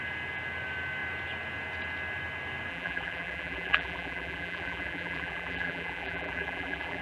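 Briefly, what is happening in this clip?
A steady high-pitched electrical hum with a hiss over it, holding unchanged throughout.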